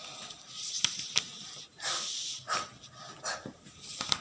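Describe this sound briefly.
Scratchy strokes of a pencil drawing along a plastic ruler on cotton fabric, with the cloth rustling under the hands and a few light taps.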